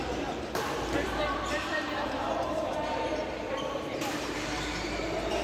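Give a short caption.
Sharp, irregular smacks of badminton rackets hitting shuttlecocks, echoing in a large sports hall, over a steady background of players' chatter.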